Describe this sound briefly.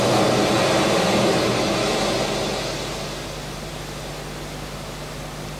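A sea wave breaking.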